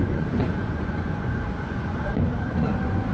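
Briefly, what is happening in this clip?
Aerial fireworks shells bursting.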